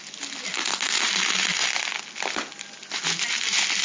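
Plastic bubble wrap crinkling and crackling as hands pull at the parcel to open it, in two spells of dense crackles with a single sharp snap between them.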